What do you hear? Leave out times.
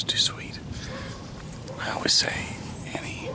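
A man whispering in short phrases with pauses between them.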